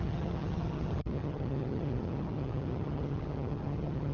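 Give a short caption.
Waterfall rushing.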